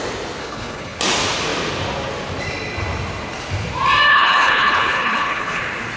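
Badminton play in a sports hall: one sharp hit about half a second in that echoes through the hall, then a high-pitched squealing tone from about three and a half seconds in that lasts about two seconds.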